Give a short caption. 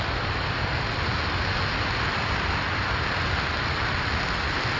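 NASA RS-25 liquid-hydrogen/liquid-oxygen rocket engine firing on a test stand: a steady, unbroken rushing noise with a deep rumble underneath.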